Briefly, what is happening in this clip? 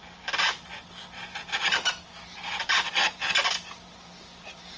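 A freshly sharpened vintage chisel pared by hand across a maple block, cutting a chamfer and slicing end grain. It makes a few dozen short, crisp scraping strokes in quick runs with pauses between. These are test cuts of the newly honed edge.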